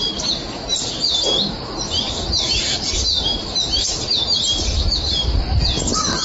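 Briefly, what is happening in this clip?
Many small birds chirping in quick, overlapping, high-pitched notes throughout.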